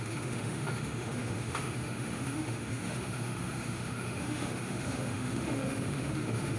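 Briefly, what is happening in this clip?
Food frying in a large pan on a gas stove, a steady sizzle over a low rumble.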